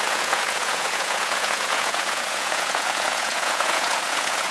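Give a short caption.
Steady monsoon rain falling on the camp, a dense even hiss with scattered individual drops ticking.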